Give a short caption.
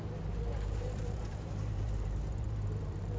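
A steady low engine hum that does not change.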